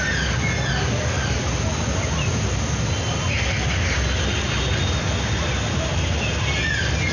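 Birds calling in short, scattered chirps and quick runs of gliding notes, over a steady low rumble of wind.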